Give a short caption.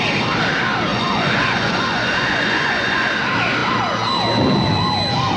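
Several emergency vehicle sirens sounding together.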